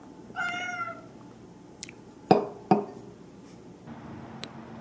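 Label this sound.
cat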